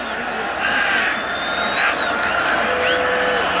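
Steady stadium crowd noise from a college football broadcast during a play, with faint voices mixed in.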